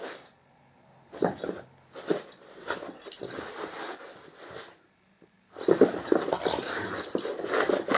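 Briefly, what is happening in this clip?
A small dog barking and growling in play, ending in a quick run of short, sharp barks.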